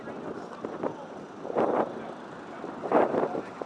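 City street ambience: traffic passing and wind on the microphone, with two short bursts of voices about two and three seconds in.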